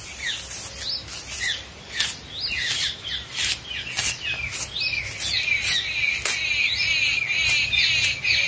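A plastic comb drawn through long hair, giving faint scratchy swishes at an uneven pace of about one or two strokes a second. Small birds chirp throughout.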